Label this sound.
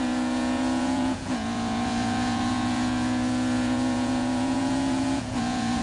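car engine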